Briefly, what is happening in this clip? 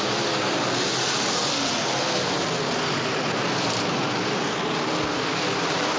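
A pack of IMCA Modified race cars' V8 engines running hard around a dirt oval. Several engine notes rise and fall over one another above a steady wash of noise.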